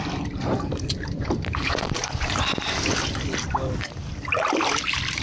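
Seawater sloshing and splashing unevenly, with a few sharper splashes.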